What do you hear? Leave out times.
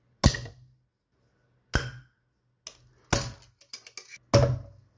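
Hard plastic clicks, knocks and scrapes as large 3D-printed parts are pushed and snapped together, about a dozen sharp sounds, some in quick clusters, with dead silence between them.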